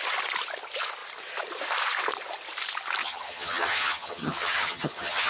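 Heavy rain falling on a wet path: an even hiss broken by irregular louder splashes and hits.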